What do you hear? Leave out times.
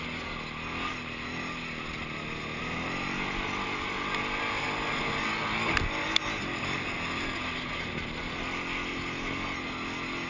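Off-road vehicle engine running under way on a dirt track, its pitch rising and falling again and again with the throttle and gear changes.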